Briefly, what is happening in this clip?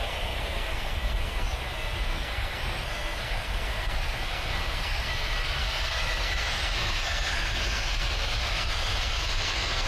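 Airbus A320-214's CFM56 turbofan engines running at low approach power as the airliner comes in to land.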